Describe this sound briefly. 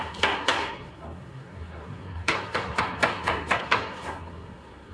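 Kitchen knife chopping a red onion.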